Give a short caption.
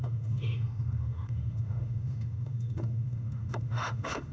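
Plastic rice paddle knocking and scraping against a metal tin while sticky pandan kalamay is pressed into it.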